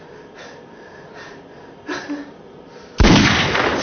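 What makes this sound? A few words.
breathing and bang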